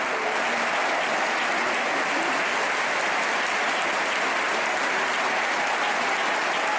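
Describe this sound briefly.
Large stadium crowd applauding steadily, a dense unbroken clapping that neither rises nor falls.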